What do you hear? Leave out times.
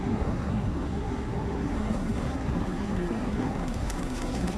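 Suzuki Jimny Sierra on the move: steady engine drone under constant road and tyre rumble, its pitch easing down and coming back up slightly as the throttle changes.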